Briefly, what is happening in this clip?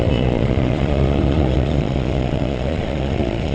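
Riding a motor scooter in traffic.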